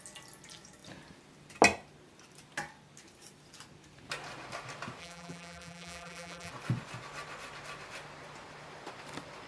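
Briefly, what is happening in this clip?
Food-preparation handling sounds: scattered light clicks.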